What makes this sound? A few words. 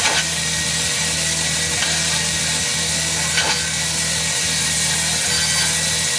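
experimental music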